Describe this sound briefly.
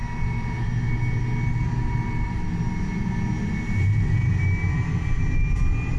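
Solaris Urbino 12 Hydrogen fuel-cell electric bus running.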